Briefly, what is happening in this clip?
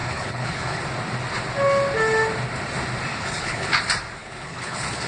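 Steady running noise of a Kawasaki R188 subway car heard from inside the car.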